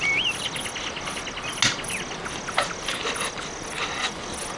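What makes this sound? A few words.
spray can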